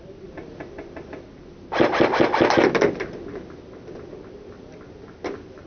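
Airsoft gunfire: a rapid string of about seven sharp cracks about one and a half seconds in, lasting about a second, with fainter scattered ticks before and after and one more single crack near the end.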